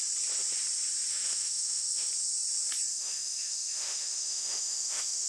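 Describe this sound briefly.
Steady high-pitched drone of a chorus of insects, broken by many short, scattered knocks and rustles from machete chopping and steps in dry leaf litter.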